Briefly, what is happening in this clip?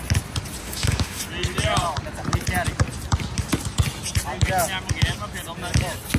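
A basketball is bounced again and again on an outdoor hard court as players dribble. Players' voices call out in the distance.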